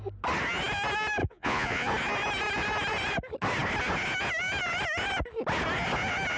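A man's vocal imitation of a dog yelping in pain after being struck with a stick or stone: four long cries, each wavering in pitch.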